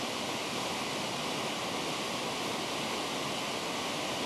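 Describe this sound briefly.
Loud, steady rush of water from a low waterfall spilling over a rock ledge and tumbling through rapids between large boulders.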